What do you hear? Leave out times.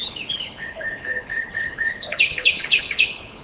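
Several forest birds calling at once: quick chirps and whistles, a run of evenly spaced whistled notes, and a soft low note that repeats steadily underneath.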